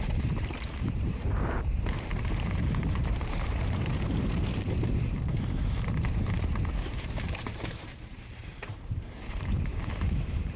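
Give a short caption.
Wind buffeting an action-camera microphone on a mountain bike riding fast down a leaf-covered dirt trail, mixed with tyre noise and scattered knocks from the bike over bumps.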